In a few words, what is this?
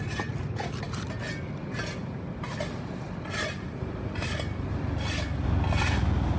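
scraper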